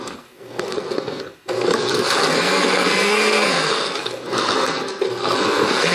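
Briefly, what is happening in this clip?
Countertop electric blender running, puréeing cooked guajillo chiles, garlic and onion with water into a sauce.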